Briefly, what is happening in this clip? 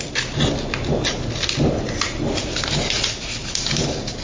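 Handling noise from a Bushmaster Carbon 15's polymer upper receiver being worked by hand.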